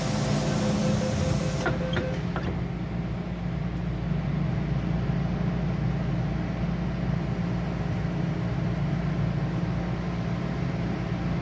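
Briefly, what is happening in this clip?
Interior running noise of an MTR M-Train metro car at a station.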